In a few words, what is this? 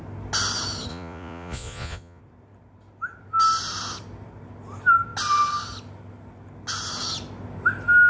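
lorikeet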